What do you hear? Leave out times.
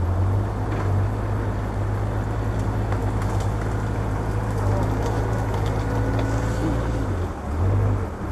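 Heavy diesel engine running steadily with a low, even hum, with a few light knocks and clicks over it.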